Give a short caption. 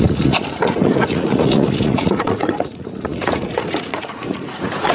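Goats eating small pieces of food off a wooden floor right at the microphone: close crunching, munching and snuffling, with muzzles rubbing and knocking against the camera.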